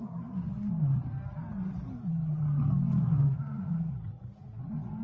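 Lion giving a long run of low roars and growls, the pitch sliding up and down with hardly a break.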